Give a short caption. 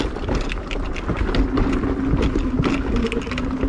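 Kick scooter clattering over a stony path.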